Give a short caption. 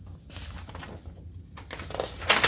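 Paper pages of a picture book being turned by hand.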